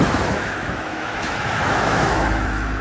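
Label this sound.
ambulance siren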